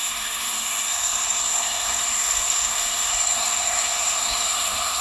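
Tacklife corded variable-speed rotary tool running unloaded at speed setting 2 of 6: a steady high motor whine, a little louder from about a second in.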